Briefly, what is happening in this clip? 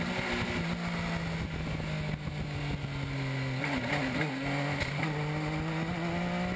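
Legend car's Yamaha motorcycle engine heard from inside the open cockpit, running hard on track, its pitch climbing and falling in long sweeps as the throttle is opened and closed through the corners. Late on the revs drop sharply for a moment and pick up again.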